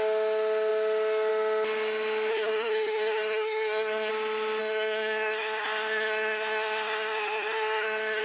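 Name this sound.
router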